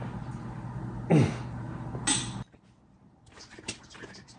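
A man's short grunt, falling in pitch, about a second in, then a sharp huff of breath, as he strains to force a stuck, badly bent pushrod out of the engine. After an abrupt cut, faint light clicks of metal being handled.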